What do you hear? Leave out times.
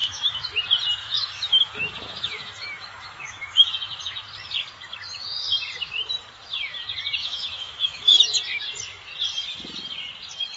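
Woodland birdsong: several songbirds singing and calling at once, an unbroken tangle of chirps, trills and short whistles, over a faint low rumble.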